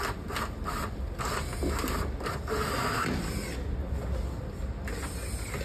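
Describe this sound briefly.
Assembly-line work noise: handheld electric screwdrivers running in short spurts, with scattered sharp knocks of metal lamp parts being handled over a steady workshop background.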